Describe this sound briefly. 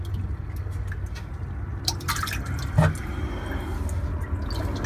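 Water sloshing and splashing in a boat's live-well tank of fish, over a steady low hum, with a few sharp knocks.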